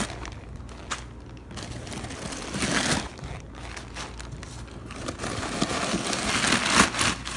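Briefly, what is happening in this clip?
White packing paper crinkling and crumpling as hands pull it out of a leather tote bag.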